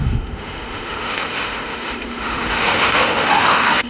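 Skis carving and scraping across snow in a slalom turn, a hiss that grows louder towards the end and cuts off suddenly. Low wind rumble on the microphone at the start.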